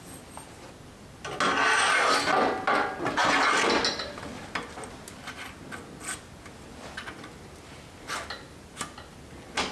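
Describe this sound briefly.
Bicycle suspension fork, headset parts and stem being fitted onto a steel frame's head tube by hand: scattered metal clicks and knocks of parts and tools.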